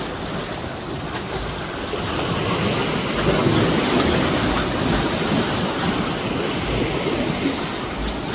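Sea washing against shoreline rocks as a steady rush, swelling a little in the middle, with wind buffeting the microphone in low thumps.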